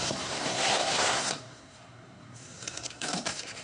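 Scissor blade drawn along the packing-tape seam of a cardboard box, a long scraping slit that stops about one and a half seconds in. It is followed by a few short clicks and snips as the tape at the end of the box is cut.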